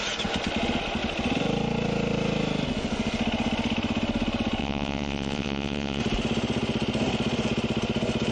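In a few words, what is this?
motorcycle engine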